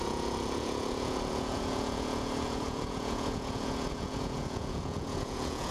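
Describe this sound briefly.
Go-kart engine heard from on board while lapping.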